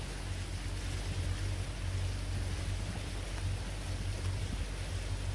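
Boat motor running with a steady low hum, mixed with wind on the microphone and the wash of water.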